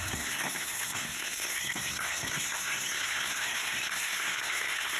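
Rack of lamb sizzling as it sears in hot oil in a frying pan, a steady hiss that grows a little louder, with a few light clicks of metal tongs turning the meat.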